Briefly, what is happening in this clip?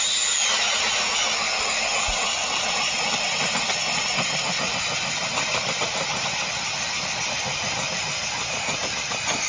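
Cordless drill spinning an ice auger, boring a fishing hole through lake ice: a steady motor whine with the grinding rasp of the blades cutting ice.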